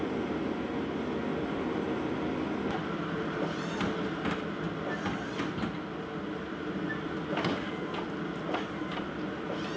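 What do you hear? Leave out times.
Chevy pickup truck engine idling steadily, with a few sharp knocks from work on the plow.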